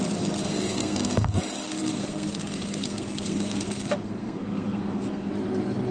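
Steady workshop machine hum with a single sharp knock about one and a half seconds in and a lighter click near four seconds.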